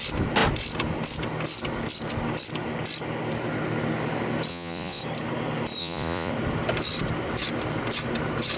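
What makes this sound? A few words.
ratchet wrench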